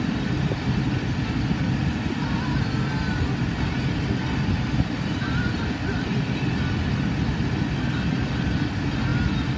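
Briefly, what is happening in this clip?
Freight train of boxcars rolling past at steady speed: a continuous low rumble of wheels on the rails.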